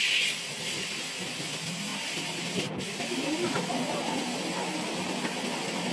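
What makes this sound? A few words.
forging machine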